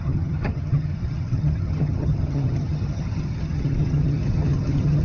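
Automatic car wash heard from inside the car's cabin: cloth wash strips slap and drag over the windshield and roof while water and soap spray onto the glass. It comes through as a low, steady rumble with irregular thumps.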